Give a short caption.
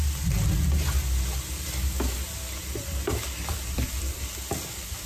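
Wooden spatula stirring chicken livers in a nonstick frying pan, scraping and knocking against the pan at irregular intervals while the livers sizzle.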